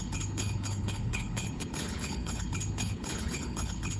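Crackling of a stick-welding arc from an E6010 electrode running the root pass of a pipe joint, with a steady low hum underneath.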